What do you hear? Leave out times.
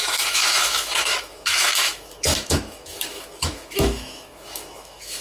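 A vacuum cleaner hose sucking up a pile of grit, plastic beads and glitter from carpet.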